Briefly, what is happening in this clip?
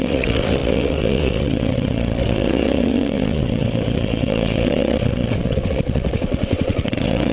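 KTM 530 four-stroke single-cylinder dirt bike engine running under load, its pitch rising and falling in steps as the rider works the throttle and gears.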